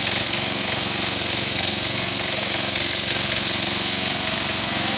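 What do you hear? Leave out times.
Lawn-Boy riding tractor's 12 hp Briggs & Stratton engine running.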